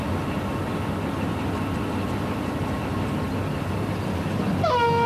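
Steady street background noise with one short horn toot about five seconds in; the toot rises briefly in pitch, then holds a single note for under a second.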